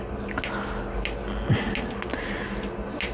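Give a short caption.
Small nippers clicking and snipping against the plastic of a freshly injection-moulded earphone plug, trimming off the excess moulding.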